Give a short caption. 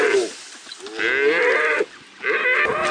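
Cattle mooing.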